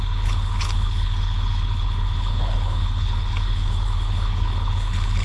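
Truck engine idling steadily with a low hum, with a few faint clicks over it.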